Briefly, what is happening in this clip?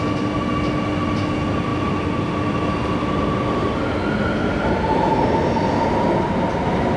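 Singapore Circle Line MRT train heard from inside the carriage.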